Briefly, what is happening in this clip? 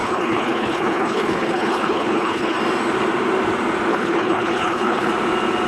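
Scale RC hydraulic excavator, a Caterpillar 374F model, working: a steady mechanical whine of its pump and drive.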